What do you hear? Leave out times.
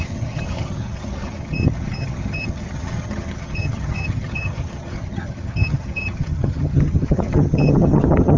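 Low, uneven wind and handling rumble on an action camera's microphone.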